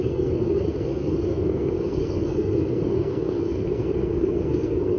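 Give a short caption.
Harbor Freight propane weed-torch burner firing a homemade foundry, a steady loud rush of gas flame.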